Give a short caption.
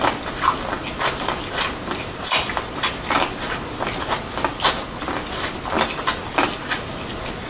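Eating corn on the cob: kernels bitten off the cob and chewed, a run of irregular crisp clicks and crunches.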